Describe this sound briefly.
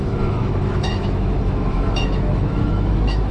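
Deutz-Fahr 6185 TTV tractor's six-cylinder diesel engine running steadily, heard from inside the cab, with frequent short clicks and rattles over the drone.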